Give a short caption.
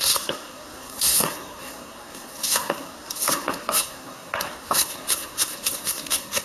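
Cleaver mincing shallots on a thick round wooden cutting board.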